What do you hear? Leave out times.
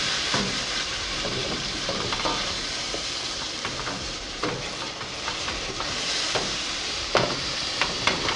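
Thick spiced sauce base frying and sizzling steadily in a stainless steel sauté pan over a gas burner while a wooden spoon stirs and scrapes it.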